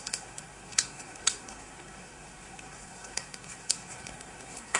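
Clear plastic Gunpla parts clicking and tapping as they are handled and pushed together, about half a dozen sharp clicks at irregular moments, the loudest near the start, a second in and near the end, over a faint steady low hum.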